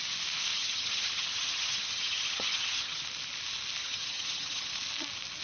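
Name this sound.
sizzling fish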